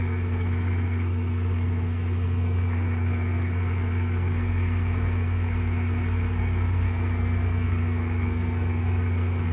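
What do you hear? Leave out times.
A commuter rail diesel locomotive running with a steady low drone as it pulls its coaches slowly over the crossing, with a faint high whine that climbs slowly in pitch.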